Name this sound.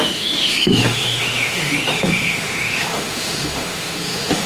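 bird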